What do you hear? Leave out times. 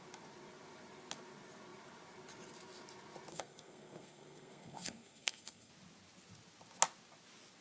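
Fingers handling and sliding paper cutouts on a paper prototype: faint paper rustling with scattered sharp taps.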